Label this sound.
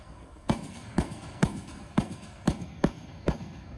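fireworks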